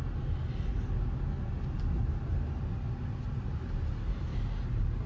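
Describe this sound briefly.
Steady low rumble of a car driving in city traffic, heard from inside the cabin with the radio off.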